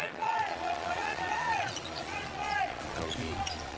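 On-court basketball sounds: sneakers squeaking repeatedly on the hardwood floor in short, high chirps, with a ball bouncing, over steady arena background noise.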